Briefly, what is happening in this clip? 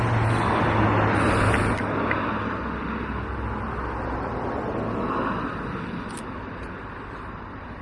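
Steady road traffic noise with vehicles passing, swelling and easing, with a low engine hum underneath.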